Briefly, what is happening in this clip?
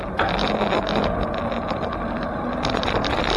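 Road noise from a moving bicycle among traffic: a steady rush of wind and passing vehicles with scattered small knocks.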